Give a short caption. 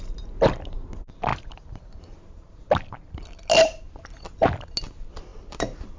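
Close-miked mouth sounds of someone drinking seed-filled water from a glass jug: sips, swallows and sharp wet clicks, about ten separate sounds at irregular intervals.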